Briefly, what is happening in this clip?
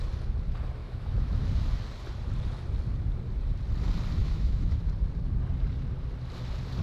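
Strong wind buffeting the microphone over rough sea waves.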